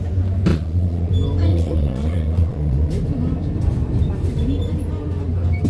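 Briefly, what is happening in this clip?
Inside a city bus: the bus's steady low engine drone and cabin rumble, with an occasional rattle or click.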